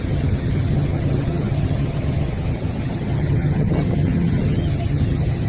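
Ocean surf washing onto a sandy beach: a steady rushing wash that swells a little about four seconds in.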